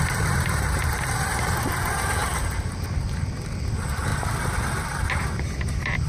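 Scale RC rock crawler driving over rough ground: its electric drivetrain whirs, swelling in the first couple of seconds and again near the end, with scattered clicks and rattles of the truck working over rocks.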